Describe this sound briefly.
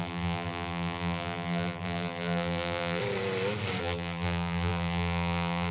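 Several demolition-derby compact cars' engines running and revving at once, their pitches rising and falling as the cars push and manoeuvre in the mud.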